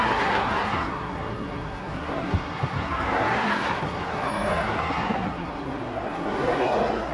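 Road noise from a moving car on a bridge: tyre and wind noise with passing traffic swelling and fading. It cuts off suddenly near the end.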